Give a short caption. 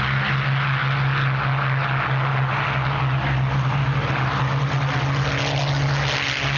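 Several Spitfire and Hurricane fighters' V12 piston engines running as the aircraft take off one after another. The result is a loud, steady, deep propeller drone that holds throughout.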